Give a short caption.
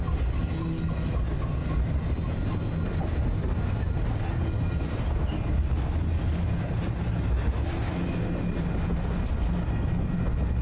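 Union Pacific intermodal freight train's spine cars, loaded with semi-trailers, rolling past at close range: a loud, steady rumble of steel wheels on rail with clickety-clack over the joints.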